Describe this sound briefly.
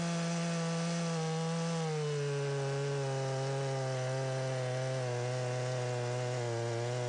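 Large two-stroke chainsaw revving up and cutting through a log at full throttle for a long, continuous cut.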